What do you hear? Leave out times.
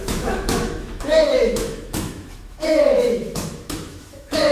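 Punches and kicks landing in Muay Thai sparring.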